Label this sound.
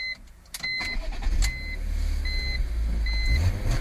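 car engine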